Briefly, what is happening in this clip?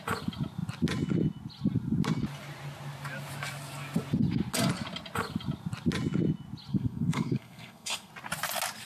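A basketball bouncing on hard pavement, a series of sharp thuds at irregular intervals, about a dozen in all.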